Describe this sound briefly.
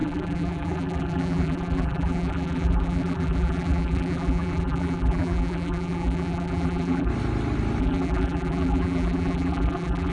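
Honda two-stage snowblower's gas engine running steadily while it clears and throws deep snow.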